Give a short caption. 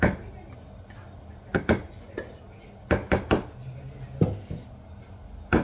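A spatula knocking and scraping against a stainless steel saucepan and a glass baking dish while thick semolina batter is scraped out: sharp clicks in quick clusters of two to six, several times over.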